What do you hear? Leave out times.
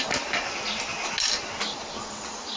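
Sharp clicks, taps and plastic snaps from hands and a plastic pry tool working the motherboard free from an ASUS R556L laptop's plastic case.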